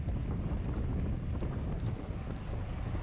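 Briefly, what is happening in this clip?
Wind buffeting a handlebar-mounted action camera's microphone on a mountain bike ridden at race pace over paving stones, with a steady stream of small rattles and knocks from the bike.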